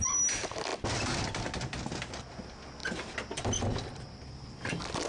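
A dog whimpering in a few short high-pitched cries as it is left behind, amid knocks and rustling from a door being opened and passed through and a handheld camera being jostled.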